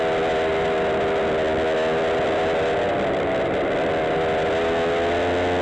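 Small engine of a Go-Ped gas scooter running at riding speed: a steady, loud buzz that sags a little in pitch and picks up again a couple of times, over a rushing noise.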